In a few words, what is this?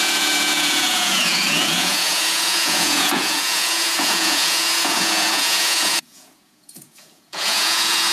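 power drill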